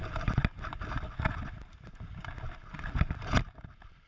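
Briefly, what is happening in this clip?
Mountain bike ridden fast over a rough dirt trail. A continuous low rumble of tyres on dirt, with the frame and chain rattling and knocking over bumps, its loudness rising and falling with the terrain.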